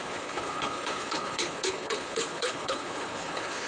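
Tack hammer tapping a stack of wooden dowel rod sections down a Finnish M39 rifle barrel, about four light taps a second for two seconds, each tap ringing with a short note. The taps drive a lubed soft lead ball through the bore to slug it and measure the bore diameter.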